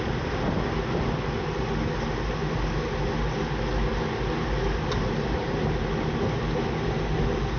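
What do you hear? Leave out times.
Steady rush of wind over the microphone and the hum of tyres on asphalt from a road bicycle racing in a bunch at about 45–50 km/h.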